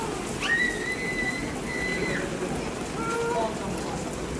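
Heavy rain pouring steadily onto a flooded paved path and splashing into standing water. About half a second in, a high whistle-like tone sounds, held for nearly two seconds. It is followed a second later by a few short falling notes.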